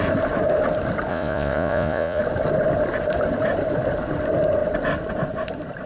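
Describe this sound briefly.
Underwater sound picked up by a submerged camera: a steady hum over a wash of water noise.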